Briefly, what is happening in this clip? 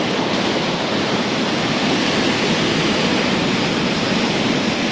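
Sea waves breaking and washing over a rocky shore: a steady wash of surf that swells and eases only slightly.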